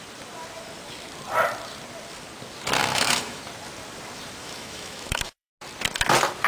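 White-striped longhorn beetle (Batocera lineolata) chirping: a short raspy squeak about three seconds in, made by rubbing its thorax segments together. Near the end come louder sharp clicks and scrapes as the beetle takes off.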